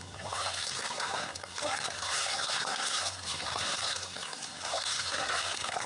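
Water splashing and trickling around hands and a steelhead being released into a shallow creek: a busy run of small splashes that starts about half a second in, over a steady low hum.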